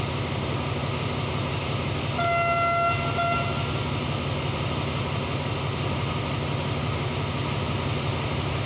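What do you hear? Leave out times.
Express train hauled by a QSY-class (CRRC Qishuyan) diesel-electric locomotive approaching through the station.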